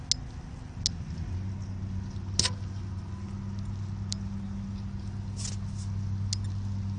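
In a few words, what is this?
heat shield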